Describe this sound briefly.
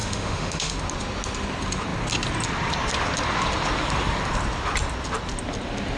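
Busy city street: a steady low rumble of traffic, with scattered light clicks and ticks.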